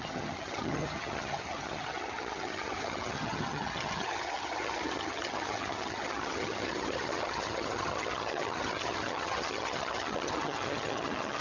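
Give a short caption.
River water flowing steadily.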